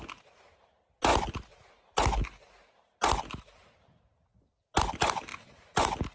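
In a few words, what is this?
pistol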